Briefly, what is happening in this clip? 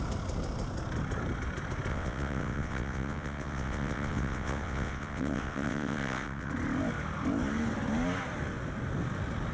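Husqvarna TE300 two-stroke enduro motorcycle engine revving up and down over and over as the throttle is worked, over a steady rush of noise.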